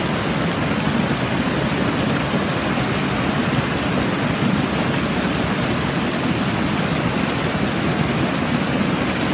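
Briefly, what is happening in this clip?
Steady rushing of a flowing jungle stream, an even wash of water noise with no breaks.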